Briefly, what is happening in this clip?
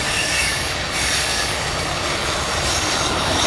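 Freight train of tank cars rolling past at close range: a steady rumble of steel wheels on the rails with high-pitched squealing from the wheels throughout.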